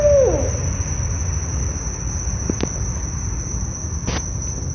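Barred owl hoot at the start, held on one note and then sliding steeply down in pitch, lasting about half a second. A steady high insect trill runs underneath, and two sharp clicks come later.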